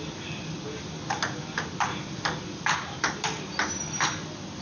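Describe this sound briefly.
Ping-pong ball clicking off paddles and the table: a serve.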